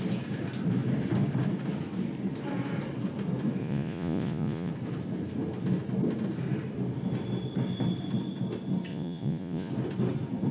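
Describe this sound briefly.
Passenger train running along the rails, heard from inside the carriage: a steady low rumble of wheels on track with occasional sharp knocks from the wheels.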